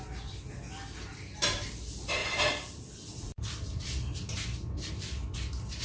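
Scattered light clinks and knocks of hard objects, with a louder clatter about a second in and another a second later.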